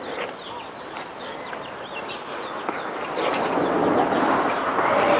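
Small birds chirping repeatedly in quick, short calls, over a soft outdoor rustle that grows louder in the second half.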